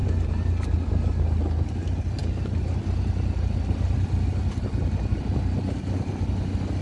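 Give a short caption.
CFMoto CForce ATV engine running at a steady cruising pace, a steady low drone heard from the rider's seat as the quad rolls along a dirt trail.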